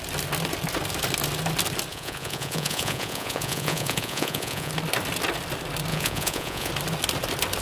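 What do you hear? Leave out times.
Heavy rain and hail pelting a car's roof and windscreen, heard from inside the car: a dense, steady hiss with many sharp hits.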